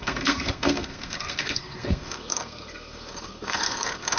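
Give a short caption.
A screwdriver backing small screws out of a plastic fan housing.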